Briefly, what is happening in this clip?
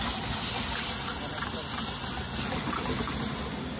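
Street-stall cooking noise: a steady low roar, with a steel ladle clinking and scraping against a wok and voices in the background.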